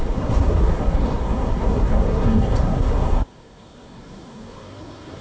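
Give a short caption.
Car road noise heard from inside the cabin, a steady rumble of tyres and engine on a gravel road.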